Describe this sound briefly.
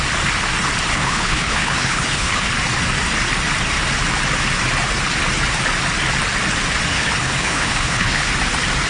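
Floodwater pouring from a reservoir spillway and rushing down the channel below: a steady, even rush of water that does not change.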